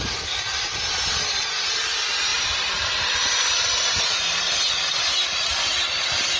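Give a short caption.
Electric angle grinder running with its abrasive disc grinding the edge of a steel cleaver blade: a steady grinding rasp with a whine that wavers up and down in pitch as the disc is pressed on and eased off the steel.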